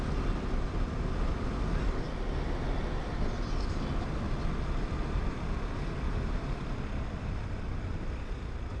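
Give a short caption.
KTM 390 Adventure's single-cylinder engine running on the move, with wind rushing over the helmet-cam microphone.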